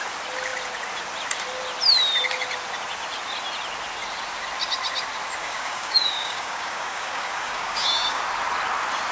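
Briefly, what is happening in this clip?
Songbirds chirping with short, sharp calls at a feeding table.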